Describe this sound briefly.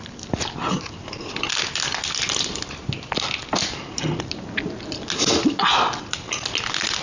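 Close-up eating sounds from a thick chocolate lava cake: a metal spoon scooping through the soft chocolate, and mouthfuls being chewed.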